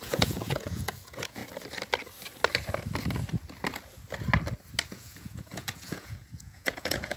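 A dog tussling with a toy on grass, mouthing and shoving it: irregular clicks, knocks and rustles with occasional dull thumps.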